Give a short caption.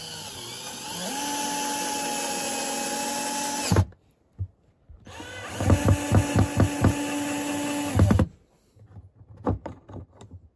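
Resanta cordless drill-driver driving screws through a steel hinge into a log, in several separate runs, its motor whine sagging and recovering in pitch as the screws bite.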